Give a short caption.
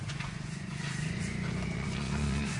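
Motorcycle engine running at low speed, growing steadily louder as it approaches.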